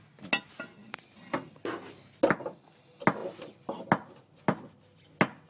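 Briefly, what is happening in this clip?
Crowbar prying at a rear leaf-spring shackle and its rubber bushings: repeated metal knocks, clanks and scrapes.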